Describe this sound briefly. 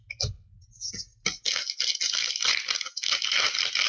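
A few light taps of trading cards being set down on a pile.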